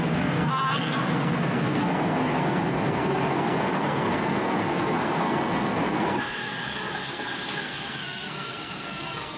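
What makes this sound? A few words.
machine noise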